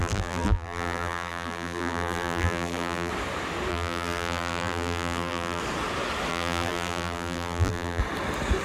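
Machine-made waves in a wave pool churning and sloshing in a steady rush of water, with wind on the microphone. A few low thumps come about half a second in and again near the end.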